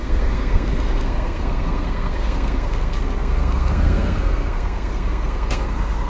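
Honda Africa Twin motorcycle riding slowly, its parallel-twin engine running at low revs under a steady low rush of wind and road noise on the helmet camera.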